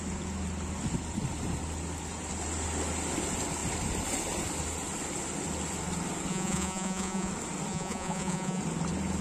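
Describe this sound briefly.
Small waves washing and lapping over rocks and sand, with wind buffeting the microphone and a steady low hum underneath.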